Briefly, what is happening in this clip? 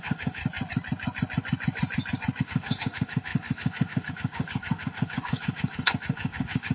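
Single-cylinder diesel engine of a two-wheel walking tractor idling with an even, steady chugging beat.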